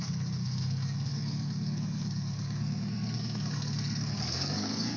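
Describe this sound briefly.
Homemade mini tractor running on a car engine taken from a 1976 model car, driving past.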